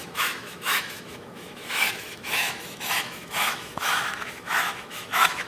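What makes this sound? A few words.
knife cutting foam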